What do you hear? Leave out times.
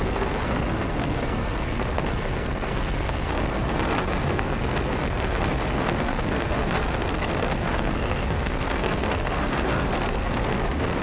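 Heavy, steady wind rush on the microphone of a camera on a moving motorcycle, with the engine's low hum running underneath.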